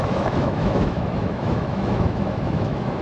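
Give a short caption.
Steady rush of wind on the microphone mixed with road noise from a moving bike.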